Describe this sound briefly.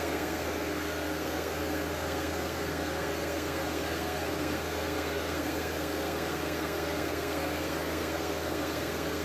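Engine powering an antique Belsaw circle sawmill, running steadily.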